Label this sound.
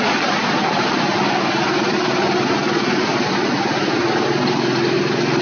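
engine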